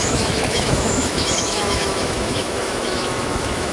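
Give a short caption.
Honeybees buzzing at the hive entrance: many wingbeats blend into a continuous hum, with single buzzes swelling and wavering in pitch as bees pass close.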